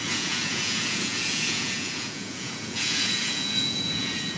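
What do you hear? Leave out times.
Double-stack intermodal freight cars rolling past in a steady rumble.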